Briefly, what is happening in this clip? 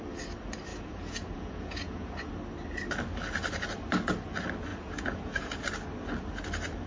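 Small spoon stirring batter in a tiny steel bowl and scraping it out into a miniature cake tin: soft scraping with scattered light clicks of the spoon against metal.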